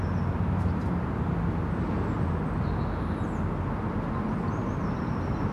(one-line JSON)
{"title": "Contención Island Day 77 inner southwest - Walking to the sounds of Contención Island Day 77 Monday March 22nd", "date": "2021-03-22 10:30:00", "description": "The Drive Moor Crescent High Street\nBaskets bulging the honeybees are dusted yellow with willow pollen\nIn the dip road sounds pass above me a robin sings\nThe ground is wet mud and puddles from rain and melting snow", "latitude": "55.00", "longitude": "-1.62", "altitude": "67", "timezone": "Europe/London"}